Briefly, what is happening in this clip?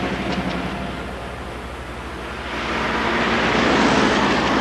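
Film soundtrack of a motor vehicle going by, its noise swelling to a peak and easing off.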